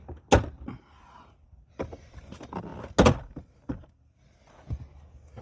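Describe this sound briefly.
Plastic retaining clips of a car's rear door trim panel popping loose as a plastic molding tool pries the panel off the door.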